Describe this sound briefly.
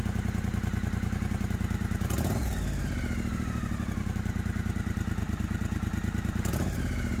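Triumph Street Twin 900's parallel-twin engine idling with an even, lumpy beat through a Motone X-pipe and slash-cut pipes with the catalytic converter bypassed.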